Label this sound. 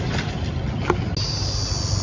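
insects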